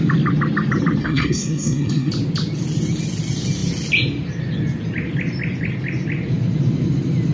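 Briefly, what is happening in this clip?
Nightingales singing and answering one another.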